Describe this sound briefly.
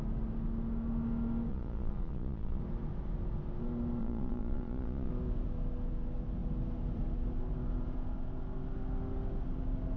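BMW F80 M3's twin-turbo inline-six running through an M Performance exhaust with the secondary cats deleted, cruising along a winding road.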